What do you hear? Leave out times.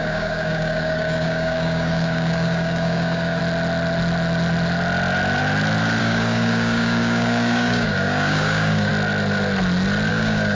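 KTM 990 Supermoto R's LC8 V-twin engine running on the move, its pitch climbing slowly under throttle and dropping sharply several times.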